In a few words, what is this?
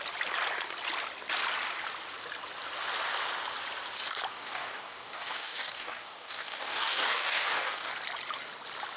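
water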